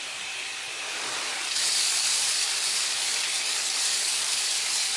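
A shower of plastic LEGO pieces pouring down onto a tabletop: a dense, continuous clatter like heavy rain that starts suddenly about two seconds in. A faint rising whistle leads in before it.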